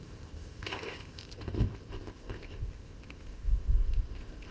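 Light water splashing and scattered knocks as a smallmouth bass is reeled to the surface and landed beside a kayak, with a louder low rumble of handling about four seconds in.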